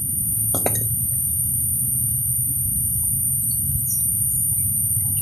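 Steady low rush of water flowing through a small stone-walled irrigation ditch, with a thin continuous high whine over it and a single faint click about half a second in.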